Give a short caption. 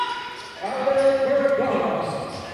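Basketball game sounds in a gym: a ball bouncing on the court.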